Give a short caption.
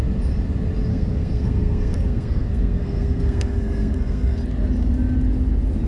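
Cabin noise of an Airbus A320neo landing: a steady rumble of airflow and engines with a hum that slowly falls in pitch.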